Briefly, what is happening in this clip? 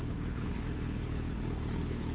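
Yamaha sport bike's engine running at low speed.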